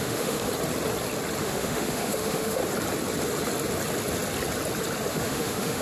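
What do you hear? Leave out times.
Steady rush of a small creek waterfall cascading over rocks.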